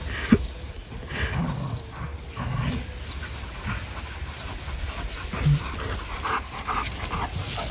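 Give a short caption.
Dogs panting faintly while they play, with a few soft scuffling sounds.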